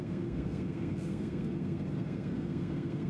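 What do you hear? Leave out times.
Steady low drone inside the cabin of a Boeing 737-800 taxiing after landing, its CFM56-7B engines running at low taxi power.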